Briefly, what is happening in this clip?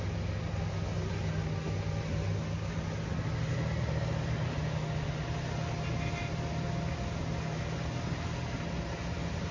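Motorboat engine running steadily under way, over the rushing churn of its wake, with horn toots from other boats in the parade.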